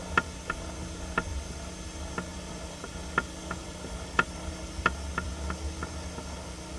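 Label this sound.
ticking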